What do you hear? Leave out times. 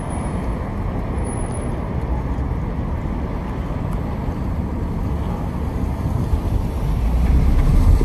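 Steady city street traffic noise.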